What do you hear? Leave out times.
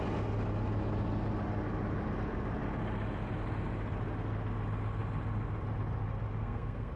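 John Deere 8330 tractor's six-cylinder diesel engine running steadily under load while pulling a seed drill, a continuous low drone.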